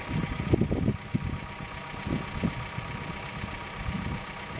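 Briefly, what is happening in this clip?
CAT 420F backhoe loader's diesel engine running, a steady faint whine riding over an uneven low rumble.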